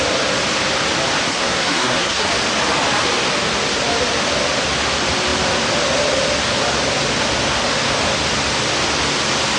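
Steady rushing noise of electric fans moving air in the room, unchanging throughout.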